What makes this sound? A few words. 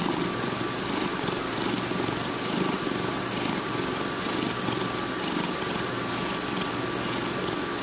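cat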